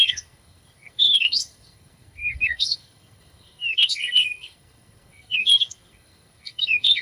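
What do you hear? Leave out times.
Small songbird chirping.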